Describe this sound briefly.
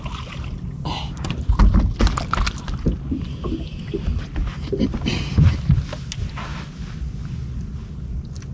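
Knocks, thumps and rustling of a fish being fought and landed from the deck of a bass boat, over a low steady rumble.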